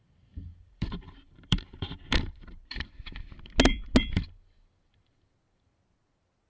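A run of irregular knocks and thumps against a plastic kayak hull while a pike is handled over the side, the heaviest blows coming about one and a half and three and a half seconds in; the sound stops abruptly near the end.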